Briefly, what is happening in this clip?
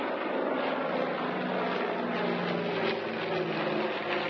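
Propeller-driven firefighting aircraft flying past over a wildfire.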